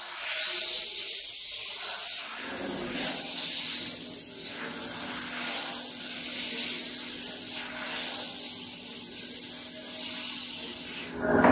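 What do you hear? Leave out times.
Compressed-air paint spray gun with a gravity-feed cup hissing as it sprays paint onto a wall, in repeated passes.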